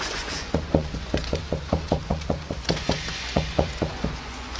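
A hand tapping quickly on the slats of a painted wooden bench: a run of about sixteen knocks, roughly five a second, starting about a second in and stopping about a second before the end.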